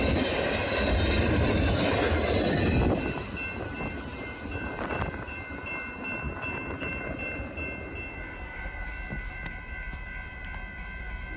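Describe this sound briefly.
Double-stack intermodal freight cars rolling and rumbling past on the rails.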